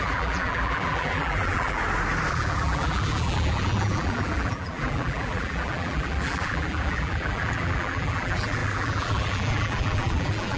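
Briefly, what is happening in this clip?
Road traffic: cars and trucks passing by on a busy city street.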